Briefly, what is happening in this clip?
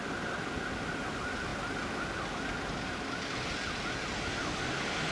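An HST power car approaching at low speed, its diesel engine running steadily under a wavering high-pitched whine.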